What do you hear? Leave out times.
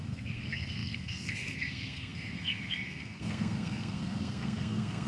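A knife chopping chilies on a wooden cutting board.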